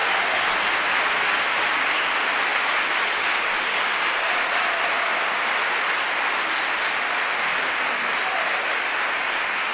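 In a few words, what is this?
applause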